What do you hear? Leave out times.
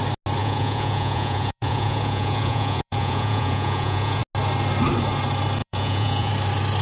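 A hydraulic straw baler's motor and pump running with a steady low hum.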